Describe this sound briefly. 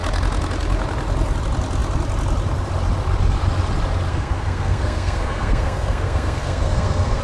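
Engines of a line of tractors driving past one after another on a road, a steady low rumble with no break.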